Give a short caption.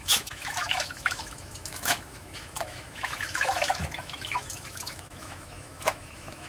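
Water splashing and dripping as raw pork is moved about and washed in a steel bowl of water.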